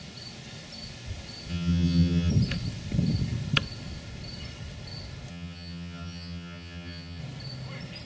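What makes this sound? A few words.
insect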